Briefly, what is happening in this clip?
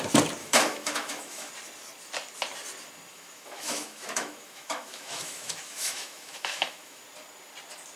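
Scattered light clicks and rattles of screws and the microwave's sheet-metal vent plate being handled.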